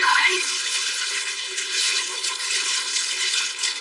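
Clothing and plastic packaging being handled and rustled: a steady crackling rustle, after a single spoken word at the very start.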